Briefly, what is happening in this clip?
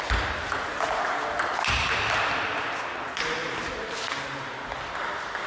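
Table tennis ball clicking off bats and the table in quick, irregular strings of rallies, with pauses between points.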